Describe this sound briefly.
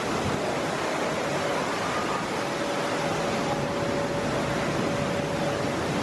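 Steady rush of falling water, an even, unbroken roar with no splashes or breaks standing out.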